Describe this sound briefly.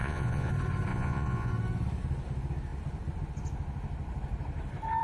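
Diesel-hauled passenger train pulling away down the line: a steady low rumble of the locomotive's engine and the wheels on the rails.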